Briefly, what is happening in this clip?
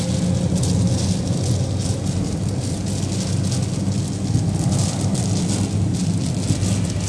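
Heavy rain pelting a car's windshield and body, heard from inside the moving car over the steady low rumble of the car and its tyres on the wet road.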